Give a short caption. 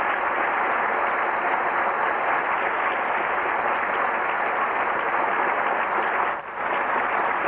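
Theatre audience applauding steadily.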